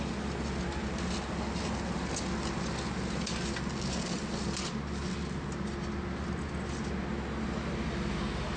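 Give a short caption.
Mini excavator's diesel engine running steadily at a working hum, with a few sharp clinks of metal tools on stony soil as the trench is dug.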